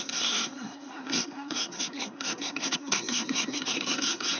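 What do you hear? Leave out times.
Small electric motors and plastic gears of a LEGO Technic remote-controlled climbing vehicle working under load: a rapid, irregular clicking and rasping over a faint steady hum.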